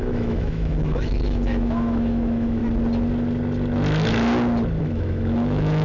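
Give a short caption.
Car engine revving and running under way, its exhaust piped out through a corrugated water hose. It is loud throughout, with the revs rising and falling several times.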